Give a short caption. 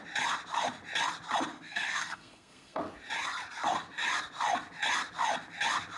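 Metal hand plane cutting a small chamfer along the edge of a maple box lid.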